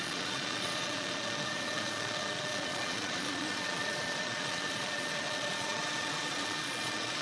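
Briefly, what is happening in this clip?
Wood-door CNC router running, with a steady whine from its spindle motors over dense machining noise.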